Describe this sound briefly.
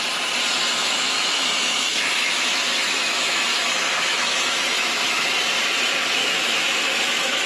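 An Everlast air plasma cutter on a CNC plasma table cutting steel plate.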